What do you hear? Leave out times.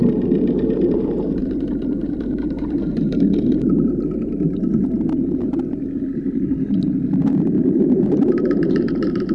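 Muffled underwater water noise picked up by a camera plunged into shallow seawater, with a steady low hum and a few faint ticks; the high sounds drop out as it goes under.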